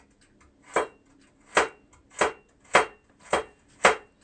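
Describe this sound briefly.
Kitchen knife slicing a carrot into rounds on a wooden cutting board.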